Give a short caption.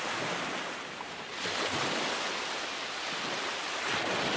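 Ocean surf.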